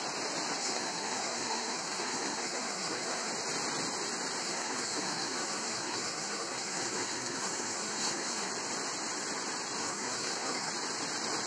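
Fast, shallow river rushing over a stony bed in small rapids: a steady, unbroken rushing noise.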